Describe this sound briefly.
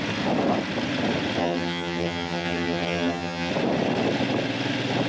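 Motorcycle engine running steadily as the bike rolls slowly in traffic, mixed with wind and road noise.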